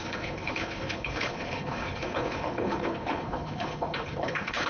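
Hand ratchet clicking steadily, about three clicks a second, while a Torx bolt is backed out. A sharper metal clink comes near the end.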